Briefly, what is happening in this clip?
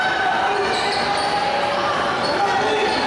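Basketball dribbled on a hardwood gym floor, with voices from the crowd and players talking throughout.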